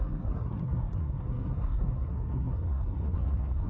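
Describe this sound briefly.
Steady low rumble of a motor vehicle on the move, with a few faint clicks or rattles.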